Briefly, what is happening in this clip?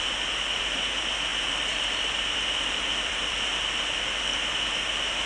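Steady, even rush of a shallow stream running over rocks, with a constant high hiss over it.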